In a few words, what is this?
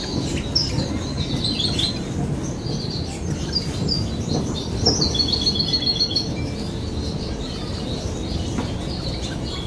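songbird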